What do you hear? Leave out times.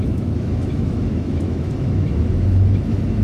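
City bus running along the road: engine rumble and road noise from inside the bus.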